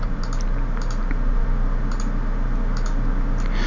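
Computer mouse clicking, about half a dozen scattered clicks as paths and circles are selected in turn, over a low steady hum.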